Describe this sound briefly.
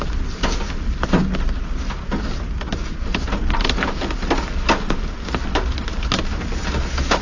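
Rain falling on a car's windshield and roof, heard from inside the car: many irregular drop taps over a steady low rumble.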